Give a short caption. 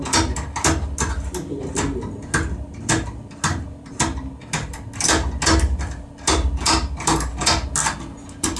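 A tin-foil impression picking tool rattling and clicking in the keyway of a Securemme K22 euro cylinder lock as it is rocked back and forth.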